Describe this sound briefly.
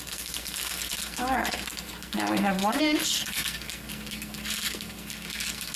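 Paper wrapper of a sterile glove package being unfolded and flattened by hand, crinkling and rustling throughout.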